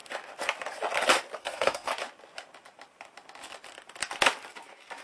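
Clear rigid plastic clamshell packaging handled and opened by hand: irregular crinkling, crackling and clicking of the plastic, loudest about four seconds in.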